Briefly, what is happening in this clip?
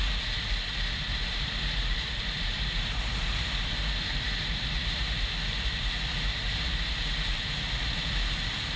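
Motorcycle riding at a steady cruising speed: wind rushing and buffeting the GoPro's microphone, with the engine and road noise underneath.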